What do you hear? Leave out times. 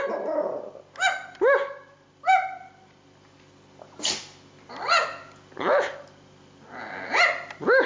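A small long-haired Chihuahua barking, about fifteen short barks, one or two at a time, each dropping in pitch, with a steady low hum underneath.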